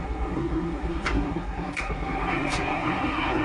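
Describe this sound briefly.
Motor drive of a Siemens E.CAM gamma camera gantry moving its detector heads into the collimator-change position.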